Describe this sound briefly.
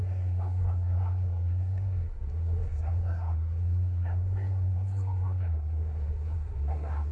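Engine of a vintage Toyota Land Cruiser driving slowly off-road, heard from inside the cab.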